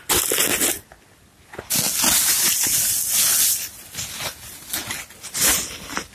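A hand brushing and scraping dry pine needles and forest duff aside: a run of rustling scrapes, a pause, then a longer scrape about one and a half seconds in, followed by smaller scrapes.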